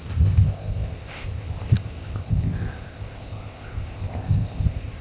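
Insects chirping in a steady, rapid rhythm, about three chirps a second, over a low rumble on the microphone, with a soft tap about two seconds in.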